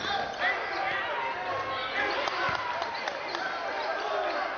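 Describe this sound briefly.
Live basketball game sound in a gym: a crowd's voices chattering and calling out, echoing in the hall, with a basketball dribbled on the hardwood floor in several thuds.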